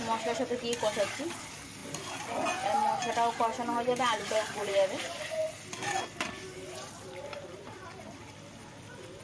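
Spiced potatoes frying and sizzling in an aluminium kadai, with a metal spatula scraping and clicking against the pan as they are stirred during the kosha stage. A voice is heard over it in the first half, and the sizzle carries on more quietly near the end.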